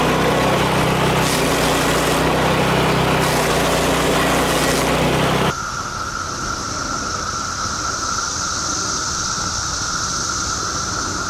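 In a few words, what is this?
stump grinder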